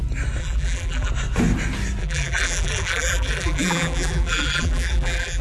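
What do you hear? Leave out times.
A man breathing heavily, panting and gasping, with brief muttering and scattered rustling clicks.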